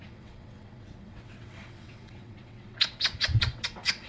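Corgi puppy giving a quick run of about seven sharp, high-pitched yips about three seconds in, with one dull thump among them.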